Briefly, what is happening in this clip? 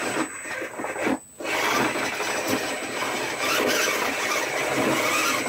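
RGT Bowler 1/10 RC crawler's electric motor and geared drivetrain whirring unevenly as it crawls up and over wooden ramps, swelling and easing with the throttle.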